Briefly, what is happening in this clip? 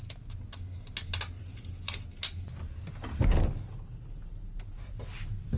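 Scattered clicks and light knocks from a SunDanzer chest freezer being handled.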